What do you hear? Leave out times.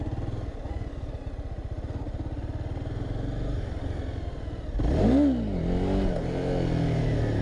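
Honda CBR300R's single-cylinder engine running under way.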